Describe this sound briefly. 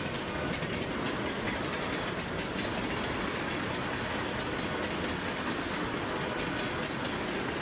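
Freight train of covered hopper cars and tank cars rolling past: steady, loud noise of steel wheels on rail, with a fast patter of clicks from the wheels.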